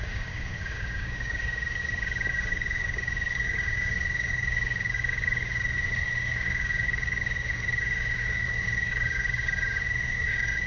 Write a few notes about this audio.
Scarlet Focusrite 2i2, Aston Origin, Shure SM81-LC mics, Night garden on Black Rd. (unspecified location for privacy reasons), insects, rare birds, a creek which flows alongside the road near the water well.